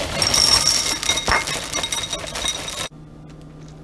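Dry ring cereal poured from the box into a ceramic bowl: a dense rattling clatter with the bowl ringing, which cuts off abruptly about three seconds in.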